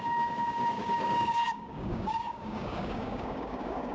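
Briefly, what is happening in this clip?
Steam locomotive running with a steady rumble.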